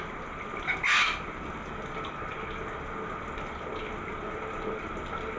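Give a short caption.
Steady hiss of a shower running, broken by loud splashes as a rainbow lorikeet flaps its wings in a small plastic tub of water.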